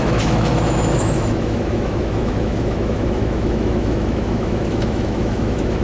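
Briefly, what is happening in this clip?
Train running along the line.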